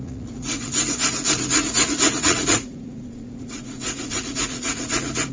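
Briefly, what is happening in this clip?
An apple being grated by hand on a small metal grater: four spells of quick scraping strokes with short pauses between them.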